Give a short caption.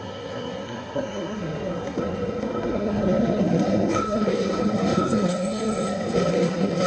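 Transtech Artic low-floor tram running past on curved track, its wheels squealing in thin, high, steady tones over the rumble of its running.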